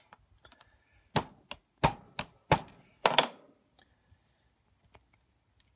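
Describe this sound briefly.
Sharp clicks, taps and cracks of a small metal capacitor case being knocked and pried against a steel anvil as its red potting is broken away.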